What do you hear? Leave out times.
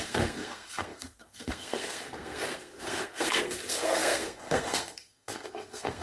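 Cardboard packaging scraping and rustling as a laptop is slid out of its box and its protective sheet lifted off, in several spells of handling noise with a few sharp knocks.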